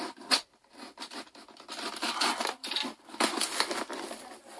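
Utility knife cutting through the packing tape on a cardboard shipping box: a series of irregular, scratchy tearing strokes as the blade drags along the tape and cardboard.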